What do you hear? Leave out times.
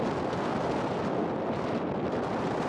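Jet blast from a Boeing 747's four engines at takeoff thrust: a loud, steady rush of jet noise and wind buffeting the microphone.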